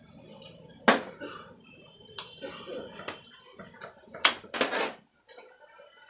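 Sharp handling clicks and knocks as wiring is disconnected: a crocodile clip is released from a battery terminal and a mains plug is pulled from its socket, with the loudest click about a second in and a cluster of knocks about four and a half to five seconds in. A faint low hum underneath cuts off just after the knocks.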